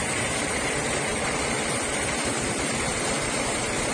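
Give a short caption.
Sawmill blade cutting lengthwise through a large teak log: a loud, steady hiss of the cut over the constant hum of the saw's drive.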